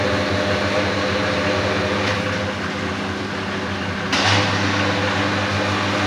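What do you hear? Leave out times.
RO water-purification plant running: a steady motor hum with water rushing through the system.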